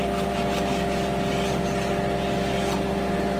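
Steady electric-motor hum of a shop machine running at a constant speed, with a few faint brief ticks over it.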